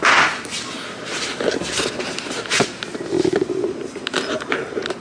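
A short breathy burst, then faint rustling and a few light clicks as fingers trace letters on another person's hand.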